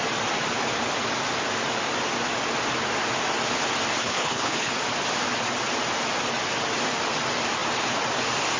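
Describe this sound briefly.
Heavy rain falling steadily, a dense even hiss.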